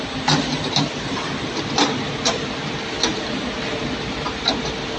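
Sharp little clicks and taps, about seven at irregular intervals, as small printed circuit boards are set and pressed by hand into the slots of a fixture tray, over a steady low hum.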